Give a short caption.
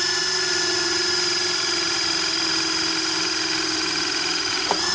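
Battery-powered 12-ton hydraulic compression crimping tool running as it presses a copper compression grounding connector onto the conductors.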